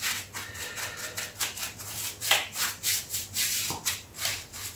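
Small paintbrush scrubbed and dabbed against the brick and plaster inside a hole in the wall, bristles scratching in faint, quick, irregular strokes, a few a second. The brush is working diluted SBR primer into the dry brickwork.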